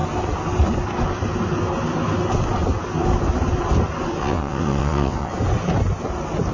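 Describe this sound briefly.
Strong wind buffeting the microphone and rough seas churning, over the steady drone of a boat's engine.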